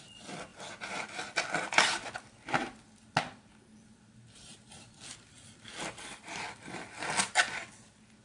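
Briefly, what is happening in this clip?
A kitchen knife cutting through raw pork ribs on a cutting board: irregular sawing strokes and sharp knocks of the blade on the board.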